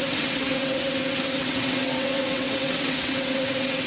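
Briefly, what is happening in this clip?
C.R. Onsrud 96C18 CNC router's spindle running at a steady pitch while a small end mill cuts a solid-surface (Corian) ball, with a steady hiss from the cut.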